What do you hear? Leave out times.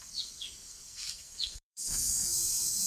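Small birds chirping.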